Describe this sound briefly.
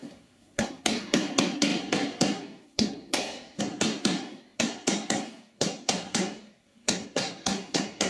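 Nylon mallet tapping a uPVC glazing bead into its groove around a door panel.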